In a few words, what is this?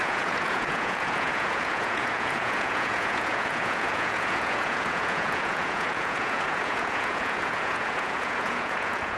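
audience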